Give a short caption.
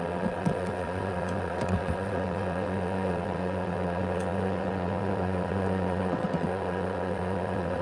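ASUS X543UA laptop's cooling fan running steadily with a whine of several tones, the jet-engine noise of the broken-down laptop. A few faint clicks sound over it.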